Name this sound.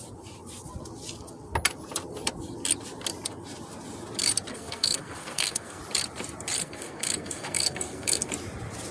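ratchet wrench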